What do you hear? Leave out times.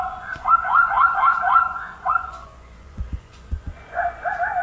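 Zebra calling.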